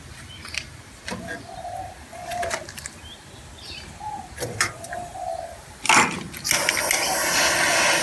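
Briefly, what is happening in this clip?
A gas barbecue grill being lit.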